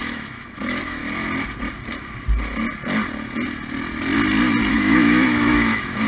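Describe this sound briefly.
Kawasaki dirt bike engine under hard riding, revving up and easing off again and again, its pitch climbing in several loud surges. One sharp knock sounds late on.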